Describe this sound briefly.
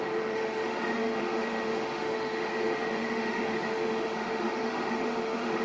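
Airbus A350-900's Rolls-Royce Trent XWB turbofans at taxi power: a loud, steady rush of jet noise with a constant high whine and a lower hum.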